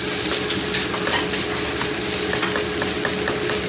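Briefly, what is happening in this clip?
Fried rice sizzling in a cast iron wok while a metal spoon stirs it.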